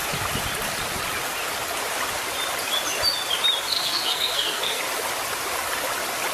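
Shallow river flowing over stones, a steady rush of water. A bird calls a quick run of high chirping notes midway. The rushing cuts off abruptly near the end.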